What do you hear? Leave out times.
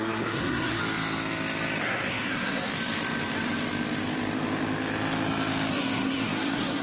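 Racing go-kart engines running on the track, a steady loud drone of several engines whose pitch rises and falls as the karts accelerate and slow through the corners.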